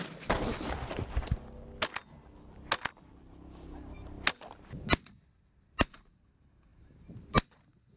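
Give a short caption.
Franchi Affinity 12-gauge semi-automatic shotgun fired repeatedly at snow geese overhead.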